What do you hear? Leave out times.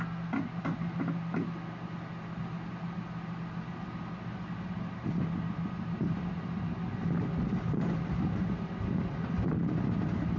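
Ride-on miniature train running on its track.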